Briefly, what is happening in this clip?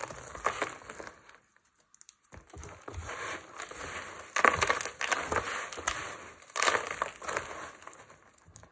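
Dry lavender, baby and tar soap chunks and shavings crushed and crumbled between bare hands: a dense, crunchy crackle in repeated squeezes.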